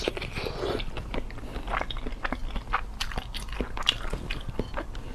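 Close-miked biting and chewing of a boiled, partly developed egg embryo (huozhuzi), with a dense run of sharp, crackly mouth clicks throughout.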